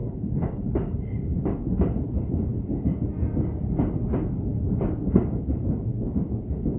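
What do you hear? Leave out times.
Electric commuter train running past close by: a steady rumble of wheels on rail, with many sharp clicks and knocks as the wheels cross rail joints.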